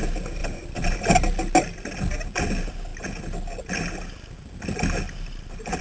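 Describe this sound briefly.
Water slapping and rushing along the hull of a Sunfish sailboat under way, with irregular splashes.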